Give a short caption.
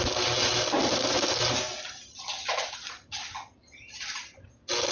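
Stick (arc) welding on galvanized steel pipe.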